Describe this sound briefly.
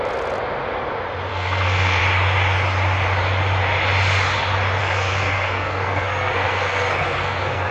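Eurofighter Typhoon jet engines running at taxi power, a steady jet roar with a whine.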